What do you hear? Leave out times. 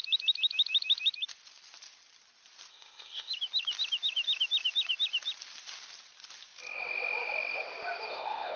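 Rural animal sounds.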